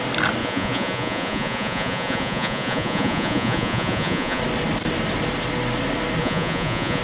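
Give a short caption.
Hard 3D-printed plastic nut and bolt parts being handled and screwed together: scattered light clicks and ticks of plastic on plastic.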